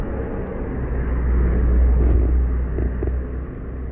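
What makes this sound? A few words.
rumble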